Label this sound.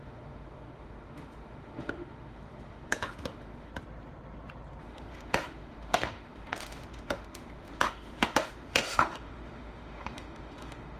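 spoon and pot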